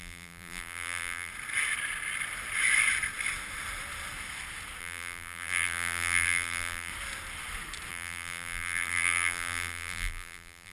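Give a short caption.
Turns through deep powder snow on a fast descent.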